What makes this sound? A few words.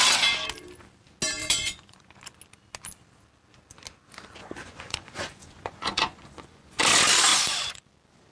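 impact wrench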